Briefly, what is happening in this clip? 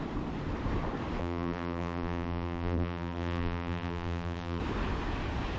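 Ocean surf washing over a shallow beach in a steady rush, with wind buffeting the microphone.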